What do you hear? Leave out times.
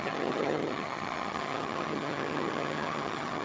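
Kubota DC105X combine harvester running steadily under load as it cuts and threshes rice.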